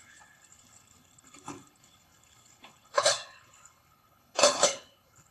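Steel serving spoon working in a metal kadhai: faint scraping, then two loud metallic clanks with a short ring, about a second and a half apart, in the second half.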